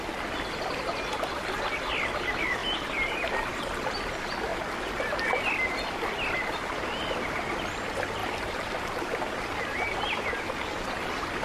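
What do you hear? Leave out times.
Steady running-water noise like a stream.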